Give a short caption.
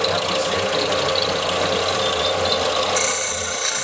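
Benchtop belt-and-disc sander running steadily while a nickel arrowhead is ground against the sanding belt.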